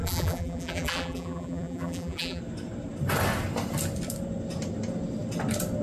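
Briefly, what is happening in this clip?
Light clicks and rattles of a saw chain on a chainsaw guide bar as the chain is worked into place.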